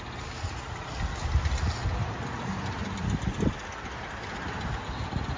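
Wind buffeting the phone's microphone: an uneven low rumble that rises and falls in gusts.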